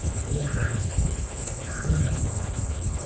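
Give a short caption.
Outdoor ambience: a steady high-pitched insect drone.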